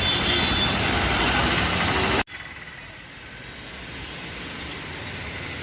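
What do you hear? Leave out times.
Street traffic with a bus engine running close by, loud and low.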